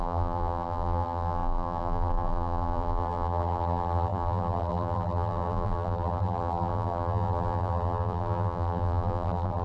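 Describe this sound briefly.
Ural logging truck's YaMZ-238 V8 diesel running steadily while the truck drives, with the mechanical whine and clatter of its gearbox and drivetrain.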